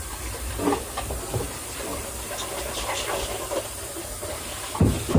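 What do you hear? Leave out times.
Tap water running steadily into a bowl of ice.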